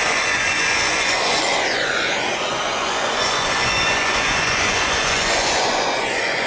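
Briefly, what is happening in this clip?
DeWalt Atomic 20V brushless 4-1/2" circular saw making several crosscuts in a row through MDF. Its whine falls away and rises again between cuts, over the steady rush of a Festool dust extractor drawing the dust off through the saw's dust port.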